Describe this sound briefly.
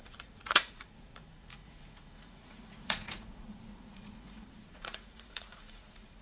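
Plastic CD jewel case being handled: the disc going onto the case's centre hub and the case being closed, heard as a series of sharp plastic clicks and taps.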